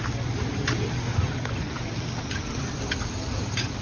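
Wind buffeting the microphone as a steady low rumble, with a few light, irregularly spaced taps of footsteps on a wooden boardwalk.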